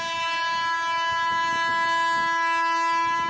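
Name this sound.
train horn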